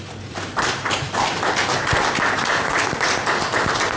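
Audience applauding, starting about half a second in as a dense patter of many claps.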